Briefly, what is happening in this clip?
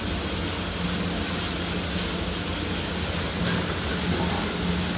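Coffee roasting machine running: a steady rushing noise with a constant low hum, with no changes.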